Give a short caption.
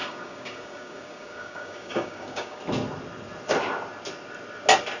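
Ethernet patch cables being handled at a network rack: a handful of light clicks and rustles, scattered irregularly, over a faint steady tone from the rack equipment.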